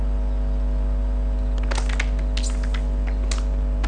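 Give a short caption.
Electric fan motors humming steadily, a low hum with several held tones, with irregular sharp clicks and cracks scattered throughout.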